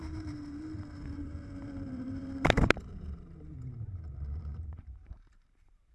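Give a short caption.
Zipline trolley pulleys rolling along the steel cable: a whine that slowly falls in pitch as the rider slows, over heavy wind rumble on the camera microphone.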